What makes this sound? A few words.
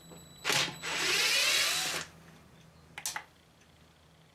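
cordless drill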